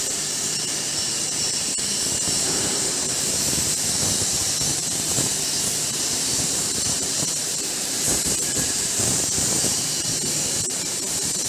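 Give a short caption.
Tumblast shot-blasting machine running: a steady hiss with a low hum under it and a few sharp clanks.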